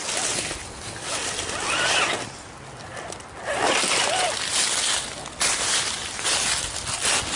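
A scale RC rock crawler driven in short throttle bursts over rocks and dry leaves, its small electric motor and gears whirring in brief rasps mixed with leaf rustling. The rasps come about every half second, with a quieter lull a little before the middle.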